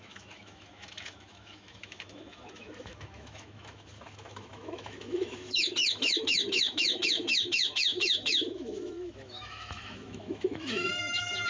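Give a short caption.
Caged fancy pigeons cooing again and again, in short low calls.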